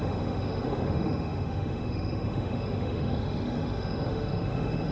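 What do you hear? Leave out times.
Small helicopter's engine and rotor running steadily, heard from inside the cabin: a loud drone with a fast low rotor beat and a few steady whining tones, as the helicopter descends to land.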